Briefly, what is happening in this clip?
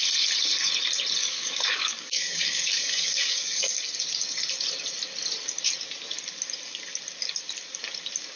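Beef steaks sizzling on a hot tabletop griddle: a steady hiss with many small crackling pops of fat.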